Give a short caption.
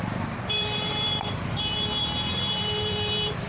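Traffic crossing a flooded bridge: engines rumbling and tyres washing through water.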